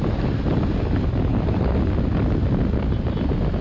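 Heavy wind buffeting the microphone of a camera on a moving motorcycle, a loud steady rush that cuts off abruptly at the end.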